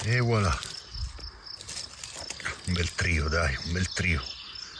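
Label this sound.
leaf litter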